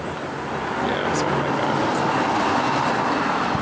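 Road traffic noise from a passing vehicle: a rushing sound that swells from about a second in, peaks a little past halfway, then eases off.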